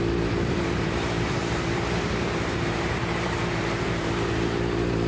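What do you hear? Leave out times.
Inline four-cylinder engine of a 2011 Honda CBR600F idling steadily through an aftermarket Leo Vince carbon silencer.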